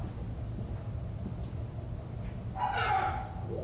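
A dog barks once, loudly, about three seconds in, over a steady low rumble of background noise.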